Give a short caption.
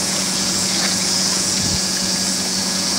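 Steady high-pitched hiss of outdoor background noise, with a faint steady low hum beneath it and a few faint water splashes from a swimmer in the pool.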